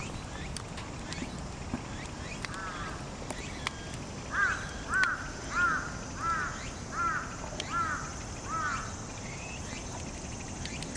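A bird calls seven times in a quick, even series about two-thirds of a second apart, the loudest sound here. A steady high insect drone comes in around the middle, and there are a few faint clinks of a fork in a steel sierra cup.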